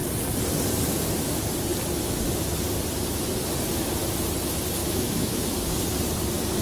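Ambient soundscape: a steady, unbroken wash of rushing noise, heaviest in the low end, with a faint steady hum-like tone beneath it.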